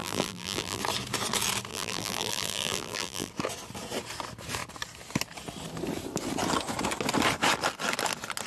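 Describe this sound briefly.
Plastic packaging of a tuna salad and crackers kit being torn open and crinkled, with many sharp crackles and clicks.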